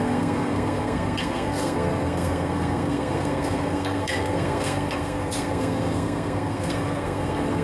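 Eating utensils clinking on a plate: a scattered series of light clicks, with one louder clink about four seconds in, over a steady hum.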